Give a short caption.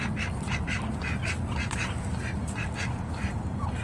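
A hen pecking mealworms from a plastic tub, heard as quick irregular runs of short taps, mixed with duck quacks.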